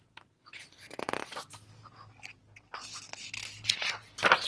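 Paper pages of a picture book being turned and handled: irregular rustling and crinkling in a few bursts, the loudest a little after halfway and near the end.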